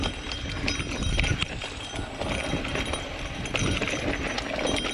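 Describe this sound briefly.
Mountain bike riding downhill on a rocky dirt trail: tyres crunching over dirt and rock, with the bike rattling.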